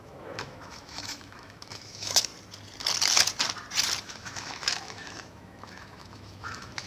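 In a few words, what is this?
paper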